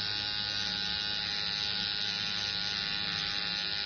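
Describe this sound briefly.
Electric tattoo machine buzzing steadily as the needle lines a tattoo into skin.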